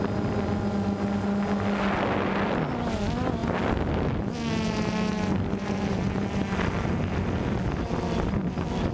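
DJI Phantom 2 quadcopter's electric motors and propellers whirring close to the microphone: a steady hum whose pitch rises and falls between about one and a half and four and a half seconds in as the drone manoeuvres.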